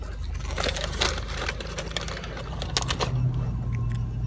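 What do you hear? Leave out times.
Steady low rumble inside a car cabin.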